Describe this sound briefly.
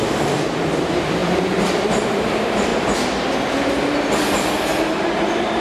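Metro train braking into the platform.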